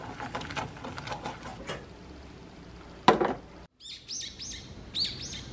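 A wooden spoon scraping and tapping against a hammered metal saucepan as glutinous rice-flour paste is stirred, ending in a sharp knock near three and a half seconds in as the pot is set down. Then small birds chirping, a run of quick falling calls.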